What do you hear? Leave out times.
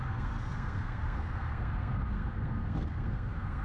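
Steady wind rushing over a camera microphone on a bicycle ridden at race speed, with a low rumble underneath.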